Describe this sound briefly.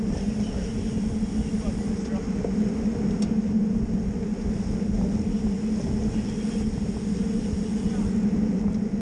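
Steady wind rushing over a bicycle-mounted action camera's microphone, with a continuous low tyre-on-asphalt hum, as the bike rolls along in a pack of racing road bicycles.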